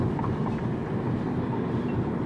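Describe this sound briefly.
Steady road and tyre noise inside a moving car.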